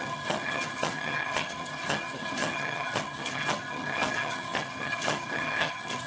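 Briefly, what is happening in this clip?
Flywheel-driven pump of an old hydraulic walnut-oil press running, with a fast, regular mechanical clacking over a steady hum while the press squeezes the walnut paste.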